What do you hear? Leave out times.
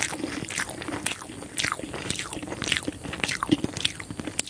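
Close-miked eating: biting, crunching and chewing, full of quick sharp clicks and crackles.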